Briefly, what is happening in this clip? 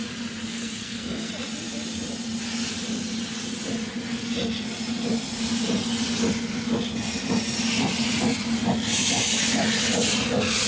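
Ffestiniog Railway double Fairlie steam locomotive Merddin Emrys hissing steam from its cylinder drain cocks as it moves up and passes close by, over a steady low hum.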